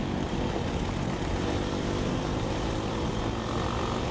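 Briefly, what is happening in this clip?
Honda CRF100F dirt bike's single-cylinder four-stroke engine running under way on a gravel trail, its revs climbing and dropping again and again as it is ridden through the gears.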